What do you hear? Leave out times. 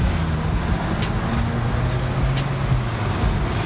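Car engine and road noise heard from inside a moving car.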